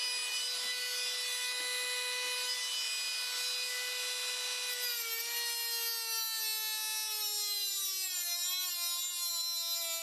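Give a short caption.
Handheld rotary tool with a small cut-off wheel cutting a shallow groove into a fishing rod's reel seat, down to the tape bushings underneath.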